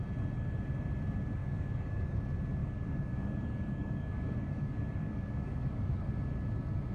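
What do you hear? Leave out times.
Aircraft engine noise heard from inside the cabin: a steady deep drone with a thin, constant high whine over it.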